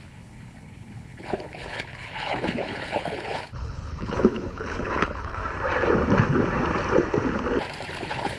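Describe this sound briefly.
Baitcasting reel with a soft frog lure.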